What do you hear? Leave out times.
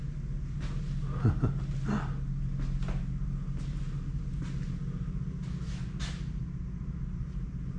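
A steady low hum runs throughout.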